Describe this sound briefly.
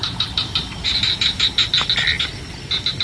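A chorus of frogs calling at night.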